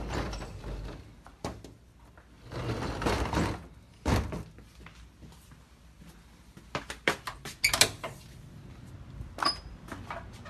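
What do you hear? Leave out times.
A door being opened and shut, with handling rustle.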